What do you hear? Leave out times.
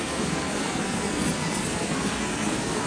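Torrential rain and floodwater rushing down a street, a loud, steady rushing noise with no let-up.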